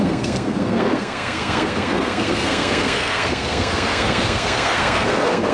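Wind rushing over a helmet camera's microphone during a parachute descent: a loud, steady rushing noise.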